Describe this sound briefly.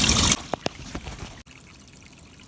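Small rocky forest brook babbling, a steady rush of flowing water.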